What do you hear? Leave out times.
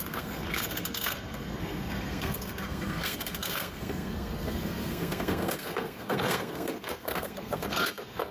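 Coins dropping into a Bandai gacha capsule machine.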